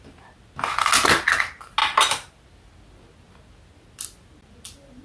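Thick trouser fabric rustling as hands spread and smooth it out on a table: two longer rustles, then two short, fainter brushes near the end.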